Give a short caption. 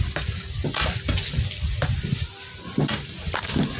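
Short-handled shovel digging into packed soil and stones in a pit dug by hand.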